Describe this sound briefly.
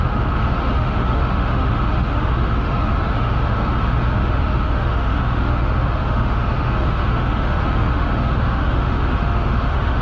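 Helicopter in flight heard from inside the cabin: the steady, loud drone of rotor and engine, a deep throb under a steady high whine, unchanging throughout.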